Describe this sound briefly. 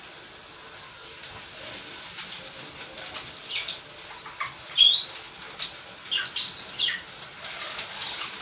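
Zucchini rounds dredged in flour sizzling in hot oil in a frying pan.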